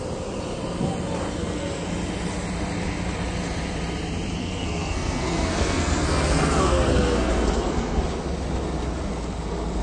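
Cars and pickup trucks driving slowly past on a dirt road: steady engine rumble, swelling about five and a half seconds in as a vehicle passes close.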